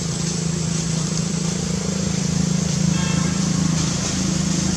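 A motor running steadily with a low, even hum. About three seconds in there is one short, high-pitched call.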